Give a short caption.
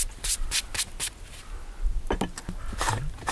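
Screw-top lid of a metal milk can being twisted open, grating metal on metal in a run of short rasping scrapes. The can is a khorkhog cooking vessel, hot from the fire.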